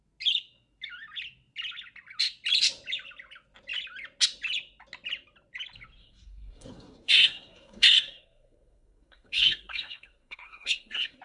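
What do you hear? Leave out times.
Budgerigar calling.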